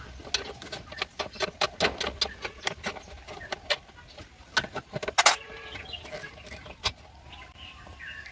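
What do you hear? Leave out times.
Irregular metallic clinks and knocks of a spanner on bolts as the plastic engine cooling cowl of a two-stroke three-wheeler is fitted and tightened down.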